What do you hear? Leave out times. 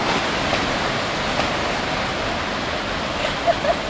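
Ocean surf breaking and washing up the beach: a steady rushing noise, with a few faint clicks.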